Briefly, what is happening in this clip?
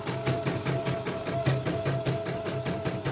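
CNY portable embroidery machine stitching steadily on a test run after repair: a rapid, even clatter of needle strokes over a steady motor whine.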